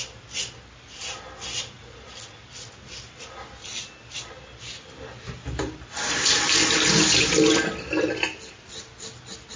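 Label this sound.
safety razor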